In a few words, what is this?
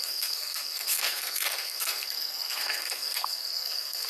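taps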